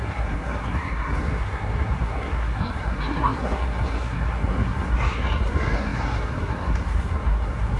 The green areas amongst apartment blocks here are quiet spaces in the center of the city. There is not so much activity. Busy roads are distant while children playing close by. A helicopter passes by sounding loud for a moment. Sirens come and go.
Trams rumble on the main roads contributing to the constant bass frequencies that permeate many city areas.
Deutschland, 1 September 2021